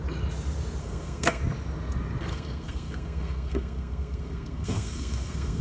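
A steady low rumble, with one sharp knock a little under one and a half seconds in and a few fainter knocks later.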